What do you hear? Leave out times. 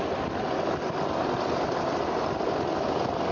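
Boeing Stearman biplane radial engine and propeller idling, a steady drone that slowly grows louder.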